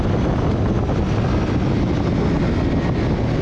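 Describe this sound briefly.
Ducati V-twin sportbike engine at speed under heavy wind rush on the microphone, its pitch rising and falling with the throttle.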